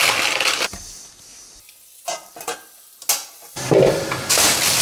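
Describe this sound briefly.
Kitchen cooking sounds: a few scattered knocks and clicks.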